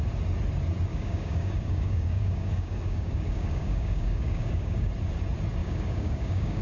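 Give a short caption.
Car cabin noise while driving on a snow-covered road: a steady low rumble of engine and tyres.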